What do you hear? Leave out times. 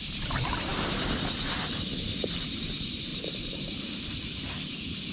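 Shallow river water trickling and sloshing around hands holding a longnose gar in the water for release.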